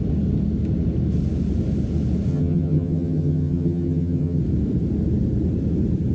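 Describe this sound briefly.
Cabin noise of a Boeing 737-500 in flight: a steady deep rumble of its CFM56 turbofan engines and the airflow over the fuselage, heard from a seat by the wing, with a faint steady hum.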